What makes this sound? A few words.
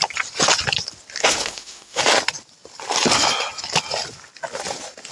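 footsteps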